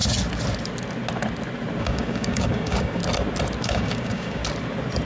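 Screwdriver backing the screws out of a DT9205A multimeter's plastic back case, with the case handled on the bench: scattered light clicks and taps, irregular in timing.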